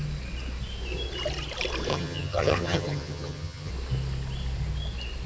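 Stream water sloshing and splashing around a hand groping under a root-tangled bank, picked up by a partly submerged camera. A steady low rumble runs under it, with a cluster of sharper splashes about halfway through.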